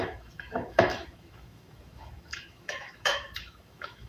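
Crisp crunching and snapping of fresh raw leafy greens, a string of short irregular bursts with the loudest about a second in.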